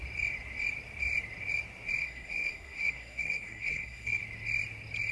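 Cricket chirping in a steady, even rhythm, a little over two short high chirps a second.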